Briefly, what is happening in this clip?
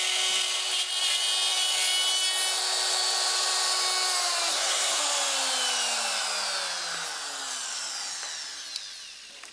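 DeWalt compact router with a straight-cut bit running and cutting through acrylic sheet with a whining, rasping ruckus.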